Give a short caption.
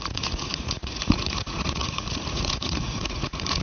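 Storm rain and wind hitting the camera, a dense crackly patter and scratching.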